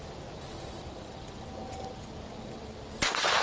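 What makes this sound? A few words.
pistol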